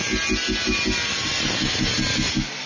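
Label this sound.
tile cutter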